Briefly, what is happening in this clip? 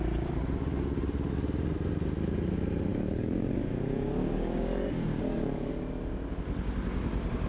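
Kawasaki Ninja 400's parallel-twin engine running as the motorcycle rides through slow traffic, heard from the bike itself.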